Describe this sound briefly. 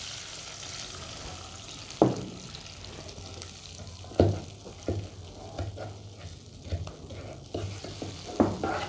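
Wooden spatula stirring and scraping in a nonstick wok of garlic, stock and water over a light sizzle.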